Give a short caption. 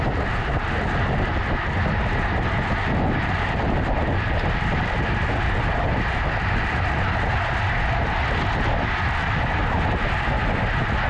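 Steady wind rush over the microphone of a camera riding on a racing bicycle at speed, with road and tyre noise underneath.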